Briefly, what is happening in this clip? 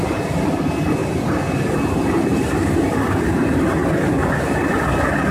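Automatic facial tissue folding machine running.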